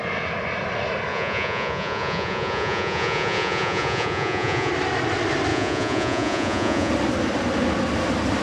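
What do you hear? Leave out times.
Boeing 787-8 Dreamliner's Rolls-Royce Trent 1000 turbofans at approach power as the airliner flies low overhead on landing, a jet rumble with whining tones that slide down in pitch as it passes.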